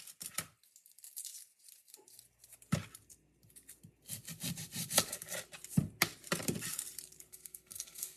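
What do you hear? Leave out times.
Kitchen food-prep handling.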